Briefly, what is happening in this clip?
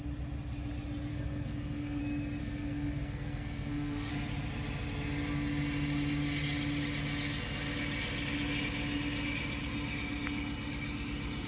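Vehicle noise inside a car's cabin: engine and road noise mixed with the rumble of a passing freight train.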